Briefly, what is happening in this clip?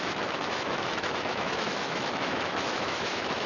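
Ground-blizzard wind blowing steadily across open snow, buffeting the microphone with a constant rushing noise.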